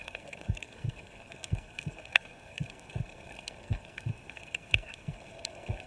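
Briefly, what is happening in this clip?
Underwater sound picked up by a snorkeler's camera below the surface.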